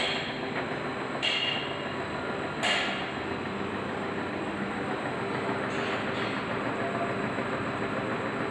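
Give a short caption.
Lorenz LS150 CNC gear shaper running with a steady mechanical hum.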